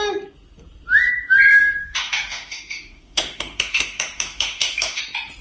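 Galah (rose-breasted cockatoo) giving two short whistles, the first rising and the second held steady, followed by a harsh scratchy call. A run of quick sharp clicks, about six a second, follows.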